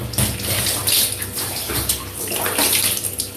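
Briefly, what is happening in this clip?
Water poured from a plastic dipper, splashing over a baby monkey and onto a padded bath mat in uneven spurts.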